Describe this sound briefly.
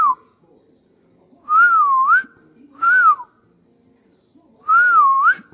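Clear whistling in short phrases.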